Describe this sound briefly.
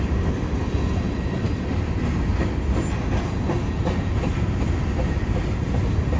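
Freight train's covered hopper cars rolling past: a steady rumble of steel wheels on the rails, with occasional clicks as the wheels cross rail joints.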